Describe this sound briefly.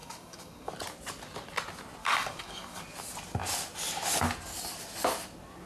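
Cardboard packaging being opened and handled: a carton flap pulled open, an inner box slid out and its tabs worked, paper wrappers rustling and crinkling. The sounds come as scattered taps, scrapes and rustles, a few sharper than the rest.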